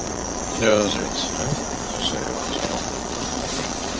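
Steady, faint, high-pitched insect chirring, with a brief human vocal sound about a second in.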